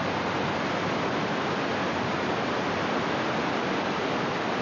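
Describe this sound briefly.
Fast, shallow river rushing over gravel riffles: a steady, even rush of water.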